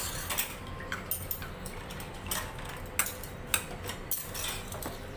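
A metal spoon clinking and tapping on a ceramic soup bowl in scattered light knocks as a boiled egg is set into the soup.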